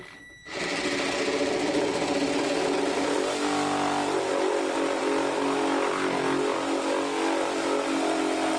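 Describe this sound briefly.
AEG 12 V multi-tool with its Omnipro reciprocating saw head, a coarse 6-teeth-per-inch wood blade, cutting through a 50 by 50 mm block of Tasmanian oak hardwood.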